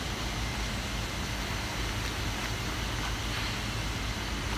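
Steady low rumble with a constant hiss, unchanging throughout, with no distinct events.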